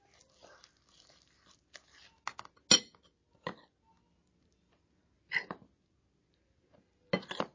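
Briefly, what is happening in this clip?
Wire whisk stirring flour into wet dough in a bowl.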